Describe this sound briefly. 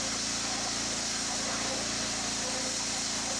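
A pressure-washer wand jetting water into loose soil: a steady hiss of spray over the unbroken drone of a small engine running.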